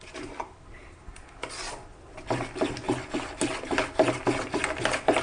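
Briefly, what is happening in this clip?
A spoon beating thick flour batter in a bowl.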